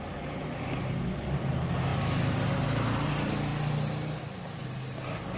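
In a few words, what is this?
engine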